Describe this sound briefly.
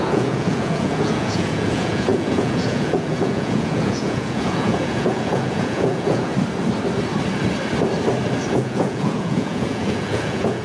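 Passenger coaches of an ÖBB train rolling past at close range, the wheels giving an uneven run of clicks over the rail joints.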